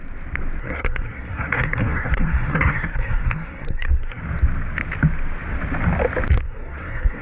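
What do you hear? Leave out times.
Whitewater of a rain-swollen creek rushing and churning around a kayak running rapids. Paddle strokes and frequent sharp splashes of spray run through it.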